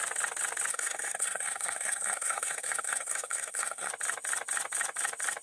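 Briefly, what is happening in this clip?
Roundhouse Lady Anne model steam locomotive running on compressed air with its wheels off the track.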